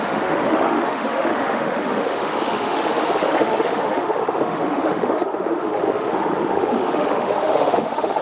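Mil Mi-8 twin-turboshaft helicopter in flight heard from on board: a steady, loud rush of rotor and engine noise.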